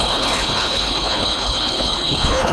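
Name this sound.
zoom motor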